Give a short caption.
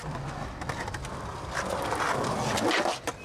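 Skateboards rolling on asphalt and concrete paving, with repeated sharp clacks of tails popping and boards landing.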